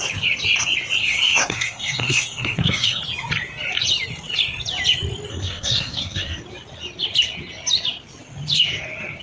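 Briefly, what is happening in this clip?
Small birds chirping and calling in many short, quick notes, with a few low thumps underneath.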